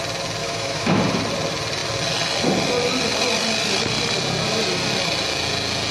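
Fiber laser marking machine running as it marks a metal plate: a steady mechanical hum and high whine from the marking head and its cooling fans. There is a short thump about a second in and another near the three-second mark.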